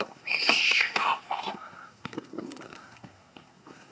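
A child's high-pitched excited shout, rising and falling, about half a second in, with a brief bit of voice after it. The rest is quieter, with a few faint clicks.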